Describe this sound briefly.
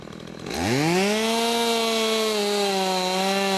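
Two-stroke chainsaw cutting through a fallen alder log.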